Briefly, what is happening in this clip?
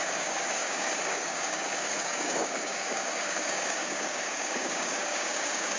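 1937 Sunshine Auto-Harvester running steadily while harvesting wheat: its engine and the rattle of its cutting and threshing machinery.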